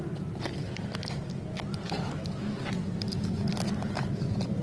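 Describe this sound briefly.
Fingers peeling and crinkling a lollipop's paper wrapper: a run of irregular sharp crackles and small tearing sounds over a steady low hum.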